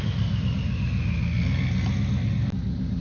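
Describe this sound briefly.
Turbocharged 5.9L Magnum V8 in a 1951 Dodge one-ton truck running under load off-road.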